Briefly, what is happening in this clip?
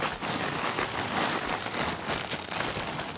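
Clear plastic wrapping crinkling and crackling as it is pulled off a small toy robot by hand, with many quick sharp crinkles.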